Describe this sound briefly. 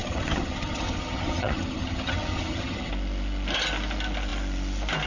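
JCB Sitemaster backhoe loader's diesel engine running steadily while its backhoe bucket digs through soil and roots, with frequent short cracks and scrapes of roots and stones against the bucket.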